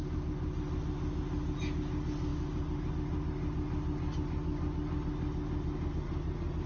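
Diesel locomotive engine running steadily at a low, even idle beside the coupling, with a few faint light metallic clicks.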